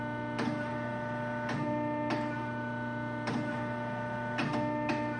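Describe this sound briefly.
150-ton Pacific hydraulic press running.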